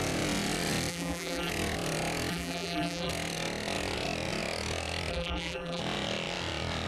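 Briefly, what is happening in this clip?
Small engines of several go-karts running together as a pack drives past on the track, a steady, loud drone.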